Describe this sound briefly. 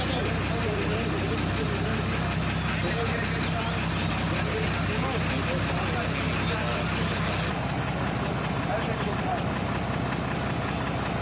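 An engine running steadily at idle.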